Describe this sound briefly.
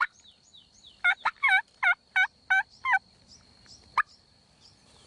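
Wild Rio Grande turkey gobblers gobbling: five bouts of rattling gobbles, some running together, with quiet gaps between them. A few sharp clicks fall in the gaps.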